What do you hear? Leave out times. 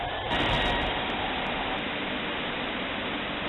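Barcelona metro electric trains in an underground station.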